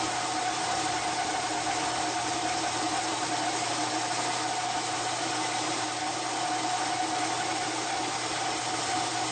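Metal lathe running steadily with a large metal ring spinning in the chuck while a cut is taken, throwing metal chips: a constant machine hum with a steady whine over an even hiss.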